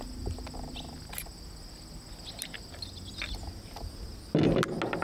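Crickets chirring steadily, with a few faint clicks and, about four and a half seconds in, a quick cluster of sharp metallic clicks from a small .22 single-action revolver being worked by hand, its cylinder timing faulty.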